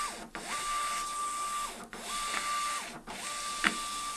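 Honeywell PX940 industrial label printer running its media calibration, its motor feeding and retracting the label stock: a steady whine in runs of a second or so, pausing briefly three times. A sharp click a little under four seconds in.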